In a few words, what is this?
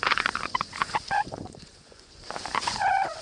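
skis on snow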